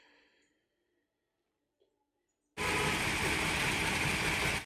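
Flour mill grinding dry grain, its machinery running with a loud, even noise that starts abruptly about three seconds in and cuts off sharply two seconds later.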